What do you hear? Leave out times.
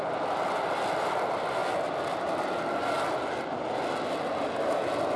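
Loud, steady jet noise from an F-35B Lightning flying in its short-takeoff/vertical-landing configuration, with the lift fan running behind the cockpit and the F135 engine's nozzle swivelled downward.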